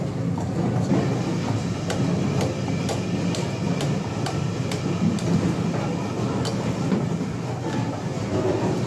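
Repeated short clicks and knocks of a large katla carp being cut on a bonti, a big curved blade fixed upright on a wooden base, over a steady low background hum.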